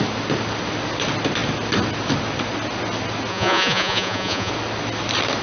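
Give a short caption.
Plastic laptop case and battery pack being handled: scattered light clicks and knocks as the laptop is turned over and its battery is slid into the bay.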